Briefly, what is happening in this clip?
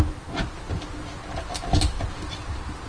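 Sleeved power-supply cables being handled and their connectors pushed into a motherboard's 24-pin and CPU power sockets.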